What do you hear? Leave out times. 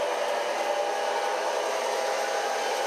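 MTH O gauge model train running on three-rail track: a steady, continuous rolling noise of wheels on the rails with a whine.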